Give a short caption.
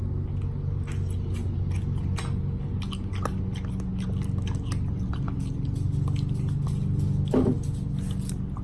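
Close-up chewing and biting of a bacon and egg omelet, with many small wet mouth clicks over a steady low hum.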